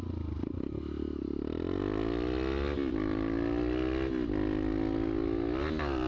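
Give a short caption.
Honda Bros 150 single-cylinder four-stroke motorcycle engine being ridden.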